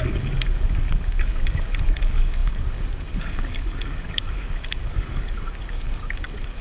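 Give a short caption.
Underwater ambience from a camera below the surface: a steady low, muffled rumble of moving water with scattered sharp clicks and crackles.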